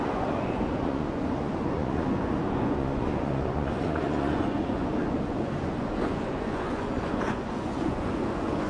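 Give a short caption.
Ice skates gliding and scraping on a rink's ice, a steady rushing noise with a few sharper scrapes of the blades, over the murmur of other skaters' voices in the rink.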